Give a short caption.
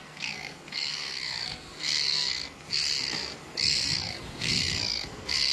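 Caspian terns calling.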